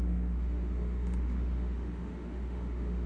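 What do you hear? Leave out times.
A steady low hum with a constant hiss over it.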